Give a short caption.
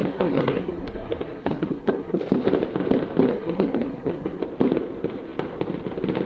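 Fireworks going off in a rapid, irregular string of bangs and crackles.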